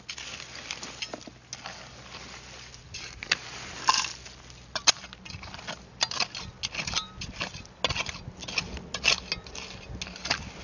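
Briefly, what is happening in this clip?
Small hand pick striking and scraping dry, stony soil against rock: irregular sharp clinks and knocks of metal on stones, mixed with gritty scrapes of dirt.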